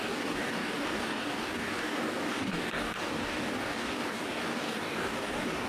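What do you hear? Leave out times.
Steady rush of water pouring from small outlets into a shallow canal, with a few sharp clicks and taps scattered through.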